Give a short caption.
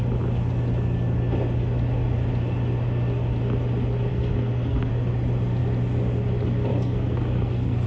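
JR Kyushu 783 series electric train running, heard from inside the carriage: a steady rumble with a constant low hum and a few faint clicks.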